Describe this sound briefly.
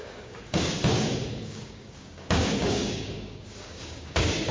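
Gloved backfist-and-punch strikes landing on handheld focus mitts.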